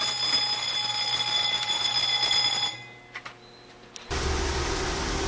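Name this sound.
boiler alarm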